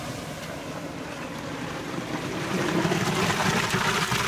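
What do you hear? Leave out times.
Goat intestine soup poured from a large metal pot into a big cauldron.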